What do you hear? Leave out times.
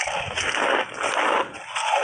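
Chunks of refrozen ice coated in matcha and milk powder being bitten and chewed, a dense run of rapid crunching close to lapel microphones.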